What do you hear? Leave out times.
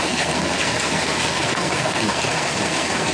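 Steady splashing hiss of water spraying from a garden hose onto wet ground.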